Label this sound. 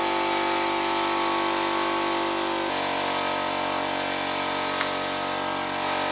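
sander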